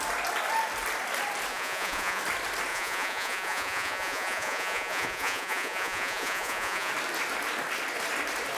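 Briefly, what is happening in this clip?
Audience applauding.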